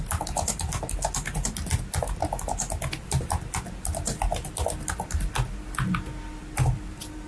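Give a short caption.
Computer keyboard typing: runs of fast, irregular keystrokes with a few short pauses between them.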